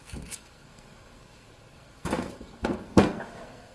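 Heavy metal differential parts, the carrier and ring gear, handled and set down on a workbench: a couple of light knocks, then about two seconds in three heavy metal clunks within about a second, the last the loudest.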